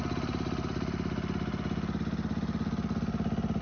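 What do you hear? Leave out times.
A 2025 Honda CRF250RX's single-cylinder four-stroke engine idling through a Pro Circuit Ti-6 titanium exhaust.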